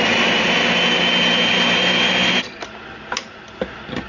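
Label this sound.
blender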